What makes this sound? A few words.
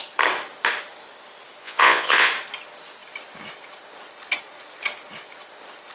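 fork and plate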